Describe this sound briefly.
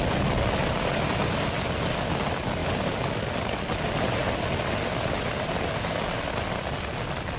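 Storm heard from inside a tent.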